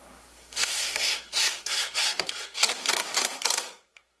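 DeWalt cordless impact driver driving a screw through a pine board into the CNC spoilboard, to pull the twisted board down flat. A softer spin-up leads into two runs of rapid hammering impacts with a short break between, and the tool stops abruptly about four seconds in.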